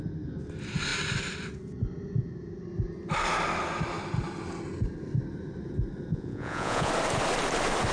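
A heartbeat of low thumps, paired beats about once a second, under swells of rushing hiss. The hiss grows loudest near the end.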